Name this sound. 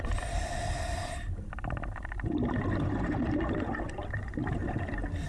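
scuba regulator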